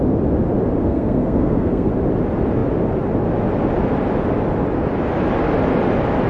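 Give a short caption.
Strong, steady blizzard wind.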